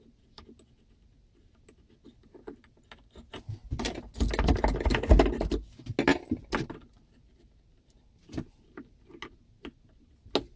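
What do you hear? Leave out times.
Mallet blows on a chisel chopping a mortise into a beech plane body.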